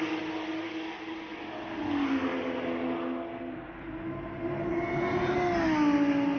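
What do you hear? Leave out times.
Race car engines passing down the pit straight one after another, each engine note dropping in pitch as the car goes by.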